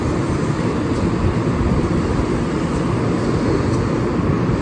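A Keihan 8000 series electric train standing at the platform, idling with a steady low rumble.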